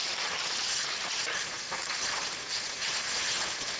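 Paper rustling and pages being handled and turned, with small scattered crinkles and knocks, while someone looks for a page in a bound document. It drops out briefly near the end.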